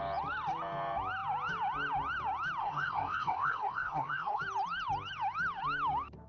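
Police car siren in a fast up-and-down yelp, about three sweeps a second, taking over from slower sweeps about a second in; it cuts off near the end.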